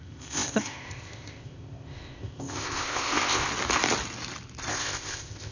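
Plastic wrapping and bubble wrap crinkling as they are handled and pulled aside by hand, in a few rustling bursts, the longest starting about two and a half seconds in.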